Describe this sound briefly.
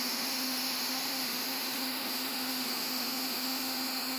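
Plasma discharge of a high-voltage plasma module on a small CNC gantry, buzzing steadily with a hiss as it treats a wooden workpiece.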